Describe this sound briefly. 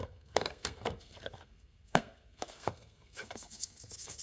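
Rust being scrubbed and sanded off an old Randall Made fixed-blade knife: a steady, rapid, scratchy rubbing with a few short breaks.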